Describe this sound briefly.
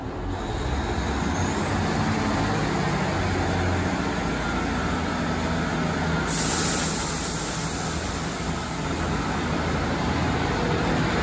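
Class 150 diesel multiple unit moving along the platform close by.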